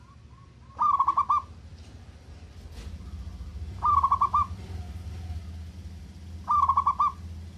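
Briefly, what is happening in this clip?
Zebra dove (perkutut) cooing.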